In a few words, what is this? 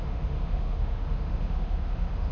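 truck engine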